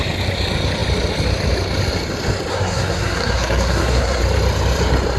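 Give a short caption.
Farm tractor engines running steadily at low speed, a red Farmall and the sled's tow tractor among them.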